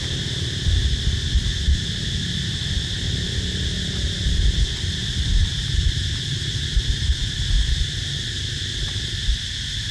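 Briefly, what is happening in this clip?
Steady, high-pitched insect chorus droning without a break, with uneven low rumbles coming and going underneath.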